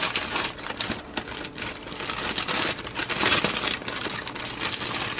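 Thin clear plastic bag crinkling and rustling continuously as a plastic model-kit parts tree is handled and pulled out of it.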